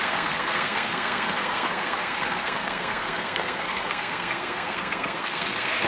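Chicken wings coated in cornstarch slurry deep-frying in hot oil: a faint, steady bubbling sizzle.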